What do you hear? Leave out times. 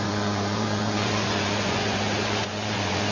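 Steady rush of waterfalls and river rapids, with a low steady hum underneath.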